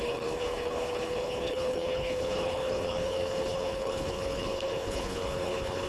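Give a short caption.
Jawa 555 moped's 50cc two-stroke single-cylinder engine running steadily while ridden.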